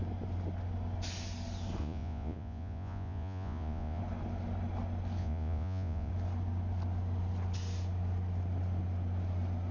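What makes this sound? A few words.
diesel locomotive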